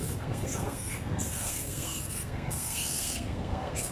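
Outdoor ambience: a steady low rumble with three stretches of high hissing, each under about a second long, and faint distant voices.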